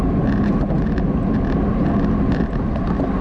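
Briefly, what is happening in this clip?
Loud, steady wind rush buffeting a Garmin VIRB action camera's microphone on a road bike at criterium racing speed, with tyre and drivetrain noise underneath.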